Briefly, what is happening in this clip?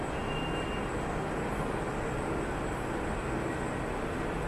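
Jakarta MRT electric train pulling into an underground station behind platform screen doors.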